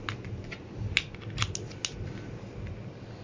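A handful of faint, sharp metal clicks and taps, the loudest about half a second in, as the parts of a Cometa Lynx PCP air rifle regulator are handled and fitted back together on a pressure-test gauge.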